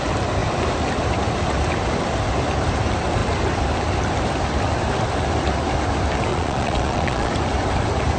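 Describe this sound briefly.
River water spilling over a low concrete weir and churning in the white water below, a steady rushing.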